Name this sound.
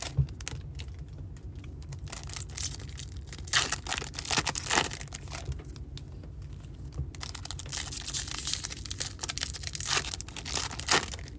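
pack wrapper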